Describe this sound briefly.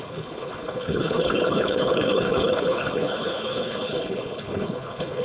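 Scuba diver breathing through a regulator underwater: short hissing inhalations alternate with longer spells of bubbling exhaled air, in a slow repeating cycle.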